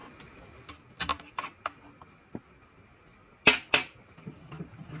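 Small plastic and tin toy grocery items clicking and knocking as they are handled and set down on a table, with two sharper knocks close together about three and a half seconds in as a miniature tin is put down.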